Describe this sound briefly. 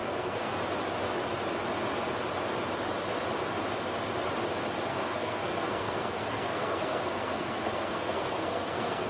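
Lexus LX470's V8 engine idling, heard with a loud, even rushing noise, while the running transmission pumps old fluid out through the cooler line for a fluid exchange.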